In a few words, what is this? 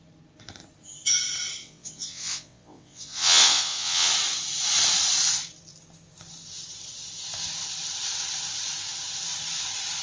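pouring grain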